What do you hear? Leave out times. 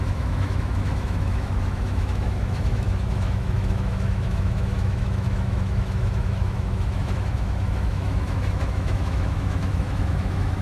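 Heavy machine's engine running at a steady speed, a low even hum.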